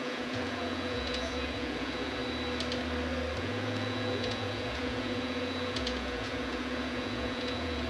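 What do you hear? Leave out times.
3D printer at work: a steady hum under a low motor whir that shifts pitch in steps as the moves change.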